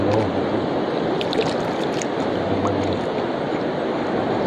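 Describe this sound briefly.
Steady wash of seawater lapping against the hull of a small outrigger canoe, with a few light clicks scattered through.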